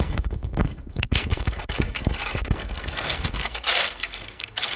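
Microphone handling noise: irregular rustling, scraping and knocks as a clip-on microphone is fastened to a man's shirt, with a burst of scratchy rubbing about four seconds in.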